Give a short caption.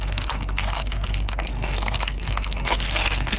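Cellophane shrink-wrap being picked at, torn and crumpled off a tarot card box.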